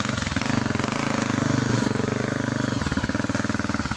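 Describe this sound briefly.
Dirt bike engine running at low speed with an even, pulsing beat.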